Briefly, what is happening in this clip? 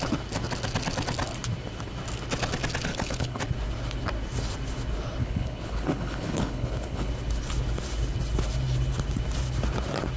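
Felting needle stabbing rapidly into a ball of white wool on a burlap-covered felting pad: quick runs of sharp pokes separated by short pauses.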